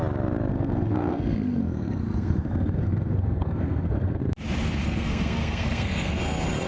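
Motorcycle engine revving up and down several times, its pitch climbing and falling back over a steady low drone. The sound cuts out for an instant about four and a half seconds in, then carries on.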